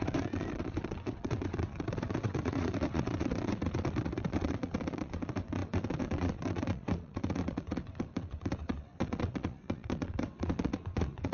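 Aerial fireworks display: a rapid barrage of bangs and crackling bursts, so dense at first that they run together, then thinning to more separate booms in the last few seconds.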